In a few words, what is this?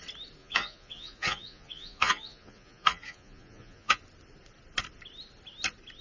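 chopping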